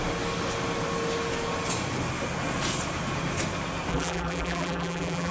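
Steady low machinery hum with faint level tones, broken by a few light knocks and clicks, the loudest about four seconds in.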